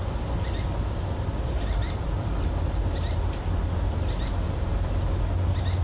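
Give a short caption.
Steady high-pitched insect chorus running without a break.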